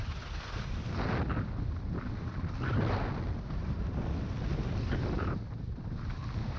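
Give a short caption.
Heavy wind buffeting the microphone of a camera worn while skiing fast downhill, a constant low rumble.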